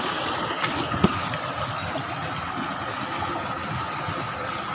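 Steady rush of a stream flowing over rocks, with a couple of light knocks about a second in.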